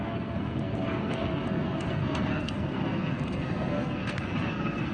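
Aircraft engine droning steadily overhead, with a single sharp tap a little past four seconds in.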